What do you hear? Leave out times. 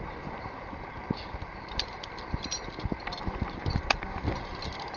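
Irregular clicking and clinking of metal climbing hardware, carabiners and pulleys, as rope is hauled through a pulley haul system, with dull knocks and rope handling over a steady background hiss.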